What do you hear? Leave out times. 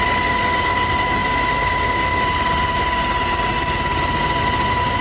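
Helicopter in steady flight heard from inside the cabin: a constant engine and rotor drone with a steady high whine.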